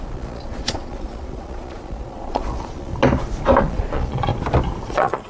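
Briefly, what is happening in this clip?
Handling sounds at a wooden dresser.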